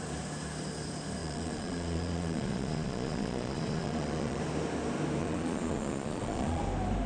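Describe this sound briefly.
Hull Trains Class 180 diesel multiple unit pulling away and accelerating past close by, its underfloor Cummins diesel engines running under power.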